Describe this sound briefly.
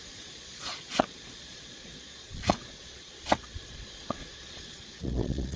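Cleaver chopping a cabbage on a wooden stump chopping block.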